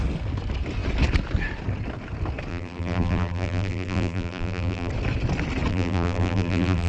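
Mountain bike rolling over a rough, rocky trail: tyre and trail noise with irregular knocks and rattles from the bike.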